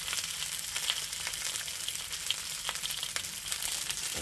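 Chicken thighs frying skin-side down, a steady sizzle with many small crackling pops as the skin browns.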